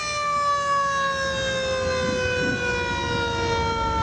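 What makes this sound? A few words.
fire truck siren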